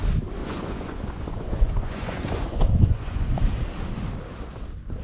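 Wind on the microphone and rustling of dry grass and clothing as the angler moves at the water's edge, with a few light knocks about two to two and a half seconds in.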